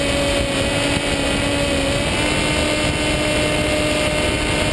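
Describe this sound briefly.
Electric motor and propeller of a Skywalker FPV plane, recorded from the onboard camera, giving a steady whine at cruise throttle over heavy wind rush.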